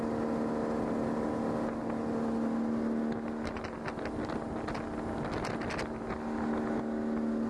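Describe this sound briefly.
1999 MasterCraft ProStar 205's direct-drive inboard engine running the boat under way, carrying its ballast bags about 80% full.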